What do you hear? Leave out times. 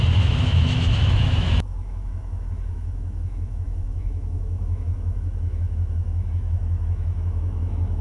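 Freight train rolling past on the rails, autorack cars clattering by over a steady diesel engine drone.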